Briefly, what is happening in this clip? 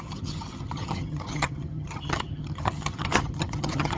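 Cardboard headset packaging and its inserts being handled.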